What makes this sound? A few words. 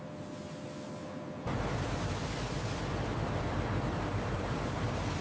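water spray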